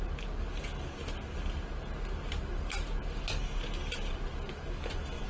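Glossy chromium baseball cards being shuffled through by hand, giving a few sharp little clicks as the stiff cards snap and slide against each other, over a low steady hum.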